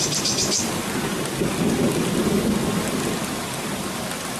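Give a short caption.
Thunderstorm.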